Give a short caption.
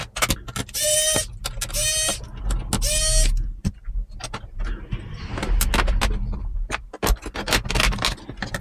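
Small electric precision screwdriver running in three short whirs as it backs out the laptop's bottom-cover screws. A long run of light clicks and rattles follows, from screws and the plastic case being handled.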